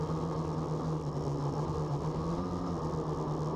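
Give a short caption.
Blade 350 QX quadcopter's electric motors and propellers running in flight, a loud steady buzzing hum whose pitch rises briefly a few times as the motor speeds shift.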